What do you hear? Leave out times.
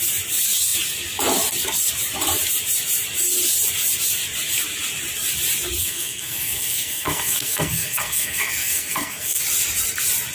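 A sock loaded with Autosol metal polish rubbed back and forth over the Benelli TNT 600's metal exhaust header pipes, making a hissing rubbing noise in irregular strokes with occasional louder scuffs.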